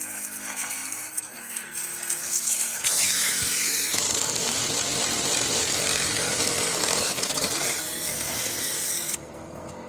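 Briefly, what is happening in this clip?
Power tool running on a long socket extension, turning a rear suspension bolt under a Jeep Patriot.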